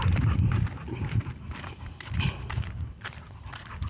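A pit bull-type dog panting close by as it walks on a leash, with footsteps scuffing on the sidewalk; the first second and a half is loudest, then it settles to lighter, irregular ticks and scuffs.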